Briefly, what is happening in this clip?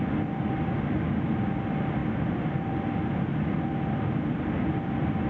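Steady cabin noise of a Boeing 777-300ER at cruise altitude: the even rush of airflow and its GE90-115B turbofan engines, with a thin steady whine above it.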